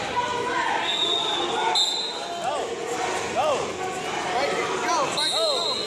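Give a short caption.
Echoing chatter and voices of spectators in a large gym.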